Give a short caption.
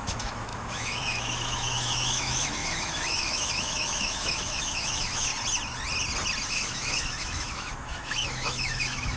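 A steady low outboard-motor hum under the boat.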